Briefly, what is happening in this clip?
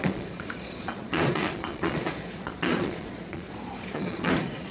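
Wooden rolling pin rolling out paratha dough on a metal worktop.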